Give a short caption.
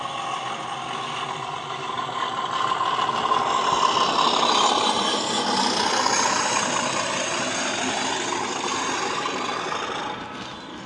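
DCC sound of an English Electric Class 37 diesel engine, played through a model locomotive's speaker, running as the model hauls wagons past.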